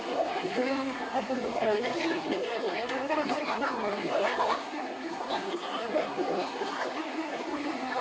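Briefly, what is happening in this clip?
Crowd chatter: many people talking at once in a busy indoor mall, a steady babble of overlapping voices with no single clear speaker.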